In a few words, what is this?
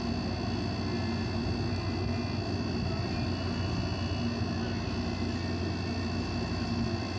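engine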